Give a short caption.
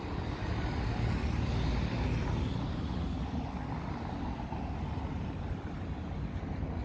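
Outdoor road traffic.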